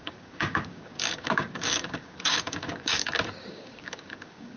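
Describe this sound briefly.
Screwdriver working screws loose in the metal chassis of an old tube tape recorder: irregular bursts of sharp clicks and metal scraping.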